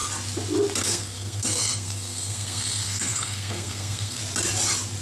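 Spatula stirring and scraping pieces of roti in a metal kadai, with a steady light sizzle of frying underneath. A few sharper scrapes of the spatula against the pan stand out.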